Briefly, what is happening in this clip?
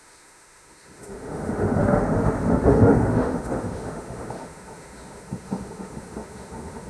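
Thunder.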